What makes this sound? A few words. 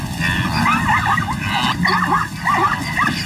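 animal call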